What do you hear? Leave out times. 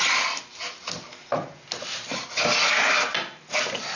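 A 22-inch hand plane cutting shavings off a board in repeated strokes.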